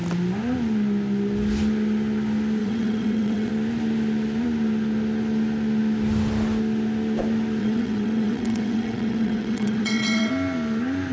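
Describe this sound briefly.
A 50 hp jet outboard motor running hard on an inflatable boat climbing a shallow riffle, its revs briefly surging and dropping several times over the rapids. Rushing water runs underneath, with a few short thumps.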